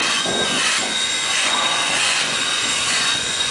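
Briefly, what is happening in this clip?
Ex-South Australian Railways Rx-class 4-6-0 steam locomotive RX207 rolling past, hissing steam, with a steady high whine and irregular knocks throughout.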